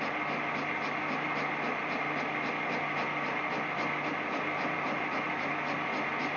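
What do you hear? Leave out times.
Warco GH1440 metal lathe running under a long, slow cut into a model-locomotive crosshead held in a four-jaw chuck.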